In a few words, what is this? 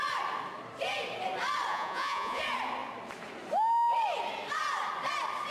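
cheerleaders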